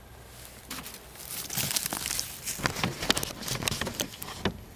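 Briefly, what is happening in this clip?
Sheet of paper rustling and crinkling close to the microphone as it is picked up and fastened, mixed with irregular handling knocks.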